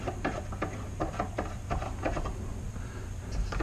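Light, irregular clicks and taps from a wooden rifle rest as its screw clamp is turned by a wooden handle and the rest is handled.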